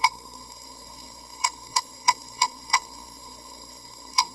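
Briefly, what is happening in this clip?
Video slot machine's reel-stop ticks.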